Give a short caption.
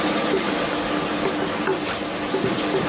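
Chinese cleaver chopping vegetables on a thick wooden chopping block.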